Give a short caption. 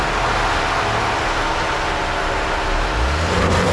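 Jeep Gladiator pickup's engine running at low revs as it crawls up a muddy, rutted dirt trail, a steady engine tone that rises and falls slightly in pitch.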